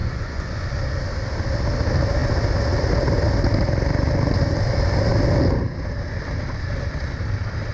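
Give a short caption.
Honda CB500X's parallel-twin engine running on the move, rising and falling with the throttle.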